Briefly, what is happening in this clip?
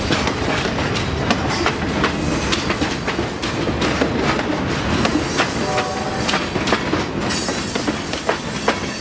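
Long freight train rolling past.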